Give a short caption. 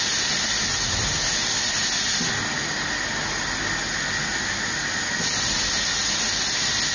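Stainless steel keg washer-filler running its automatic cycle.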